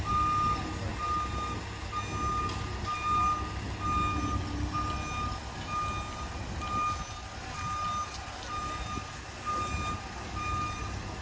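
Telescopic handler's backup alarm beeping steadily, about two even beeps a second, over the low running of its engine.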